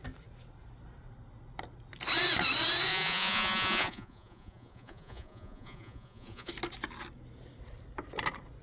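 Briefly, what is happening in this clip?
DeWalt drill backing wood screws out of a mounting bracket, running in three short bursts.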